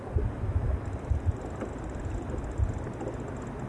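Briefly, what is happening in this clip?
Wind buffeting the microphone in irregular low gusts, over small waves lapping against the hull of a wooden boat on a choppy lake.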